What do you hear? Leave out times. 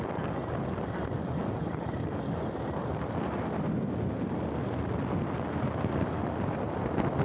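Wind rushing over the microphone on a moving motorcycle.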